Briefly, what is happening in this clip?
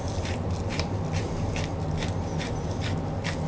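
Hand-twisted pepper grinder cracking black peppercorns: a faint, irregular run of small crunching clicks.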